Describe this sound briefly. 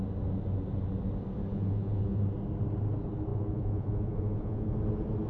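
Golf cart driving along a street, its motor giving a steady low hum with some road noise underneath.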